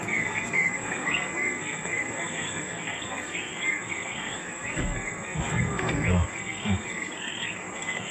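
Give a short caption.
Riverside forest ambience: a steady high insect drone with many short chirping calls repeating throughout.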